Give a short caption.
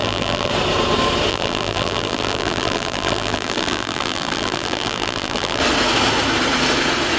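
Norfolk Southern diesel freight locomotives passing, their engines running with a steady low hum under a wider rumble.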